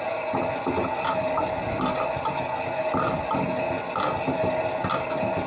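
Miele W1 toy washing machine's small motor running with a steady whine as the drum turns, with irregular clicks and knocks from the mechanism.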